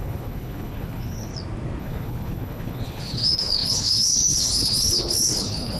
Khan al-Umdan, Acre - Khan al Umdan in Acre
Khan al Umdan in Acre